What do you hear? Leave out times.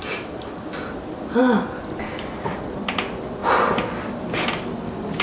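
Handling sounds at a table.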